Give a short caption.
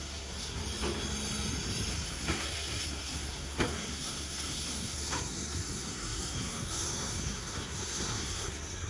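A hydraulic excavator's diesel engine runs briefly.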